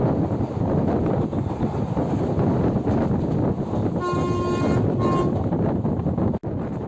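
Train horn sounding one long blast and then a short toot about four seconds in, over the loud, steady running noise of a train. The noise cuts out suddenly near the end and comes back quieter.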